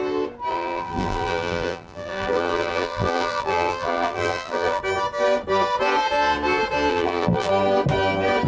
Tvarkoj margoj-Margavone
Margavone tarp ezeru